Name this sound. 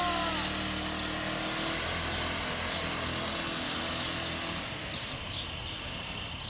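scooter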